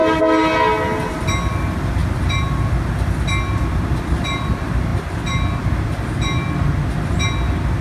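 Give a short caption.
Trains at a station: a diesel train's low rumble runs throughout under a steadily ringing bell.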